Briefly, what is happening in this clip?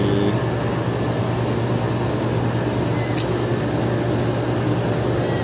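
Steady drone of machinery with a constant low hum, loud enough to be called noisy.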